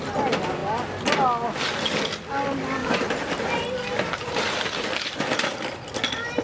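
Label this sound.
seashells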